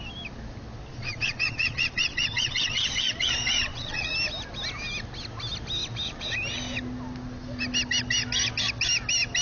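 Ospreys calling: a long run of rapid, repeated high chirps, about seven a second, starting about half a second in, then a second run starting near the end.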